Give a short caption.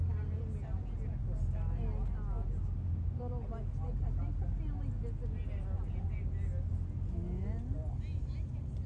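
Steady low rumble of a river boat's engine under way, with passengers chattering indistinctly over it.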